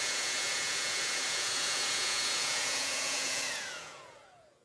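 Handheld hair dryer blowing steadily, with a thin whine from its fan motor. About three and a half seconds in it is switched off and its pitch falls as the fan spins down and the rush of air fades away.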